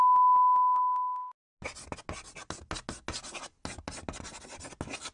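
A steady 1 kHz test-tone beep that goes with colour bars, held for almost two seconds and cut off. After a short pause comes a quick run of irregular clicks and crackles.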